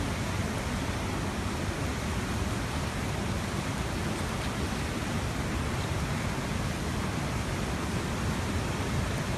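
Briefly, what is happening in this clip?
Swollen Tanaro river in flood, its brown torrent rushing through the streets in a steady, dense roar of moving water.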